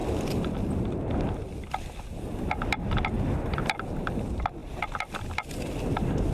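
Skis running through powder snow, with wind buffeting the action camera's microphone as a steady low rumble and irregular sharp clicks and rattles scattered throughout.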